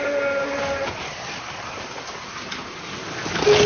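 Scalextric slot cars running on the track, a steady whirring hiss, with a drawn-out voice fading out at the start and a sudden loud noise just before the end.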